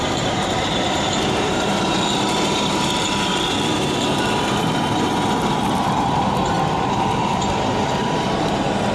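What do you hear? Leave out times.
Radio-controlled model semi-truck driving, a steady motor hum with a faint steady whine, under the hall's background noise.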